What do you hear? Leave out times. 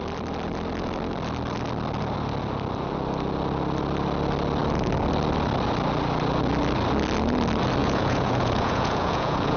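Yamaha YFM660R Raptor quad's 660 cc single-cylinder four-stroke engine running under way, its note rising and falling with the throttle while it is ridden gently during break-in. Heard through a helmet camera's microphone.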